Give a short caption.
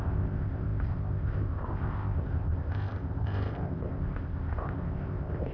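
Jet ski engine running steadily with a low hum, under wind buffeting the microphone.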